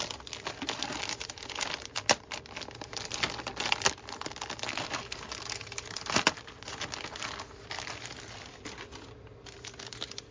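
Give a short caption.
Thin clear plastic bags around plastic model-kit sprues crinkling and rustling as they are handled and lifted out of the box.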